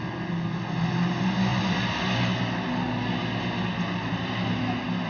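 Pro Modified side-by-side (UTV) race engine running at speed on the dirt track: a steady engine drone whose pitch shifts slightly about halfway through.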